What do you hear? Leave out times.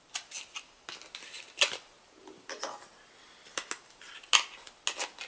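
Plastic blister packaging of a laptop memory module being handled.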